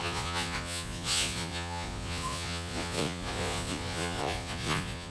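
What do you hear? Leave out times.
Wooden tomato crate being prised open and handled: a run of small clicks and creaks from the slats.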